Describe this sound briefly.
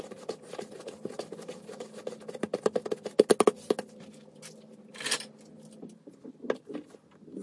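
Irregular clicks, taps and scrapes of things being handled in a kitchen, with a few sharper knocks, over a faint steady hum.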